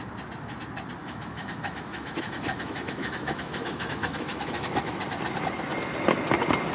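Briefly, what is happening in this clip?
Miniature steam locomotive, a scale model of a Southern Railway rebuilt Merchant Navy class 4-6-2, running towards and past with its passenger coaches. The running sound grows steadily louder.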